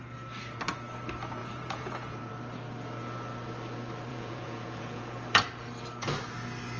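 Stoelting U431 soft-serve machine running its refrigeration with a steady hum. A few light knocks come early on, then a sharp clack about five seconds in and another knock about a second later.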